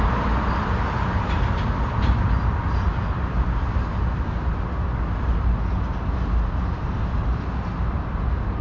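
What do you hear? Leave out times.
Steady low diesel rumble of a Union Pacific freight locomotive standing on the track with its engine running.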